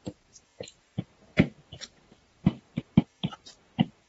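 A dozen or so faint, irregularly spaced ticks of a stylus tip tapping on a tablet's glass screen while handwriting.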